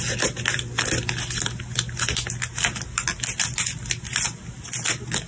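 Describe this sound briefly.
Thin kami origami paper faintly rustling and crinkling as it is folded and creased by hand, a stream of irregular soft crackles and taps.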